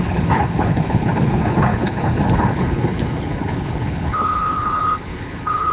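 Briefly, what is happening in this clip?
Caterpillar D6T crawler dozer's diesel engine running loudly, with its steel tracks clanking as it moves.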